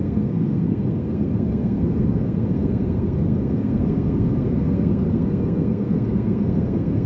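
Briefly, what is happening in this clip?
Steady cabin noise of a small jet airliner on approach, heard from a seat over the wing: the engines and rushing air make a constant low drone, with a faint steady whine above it.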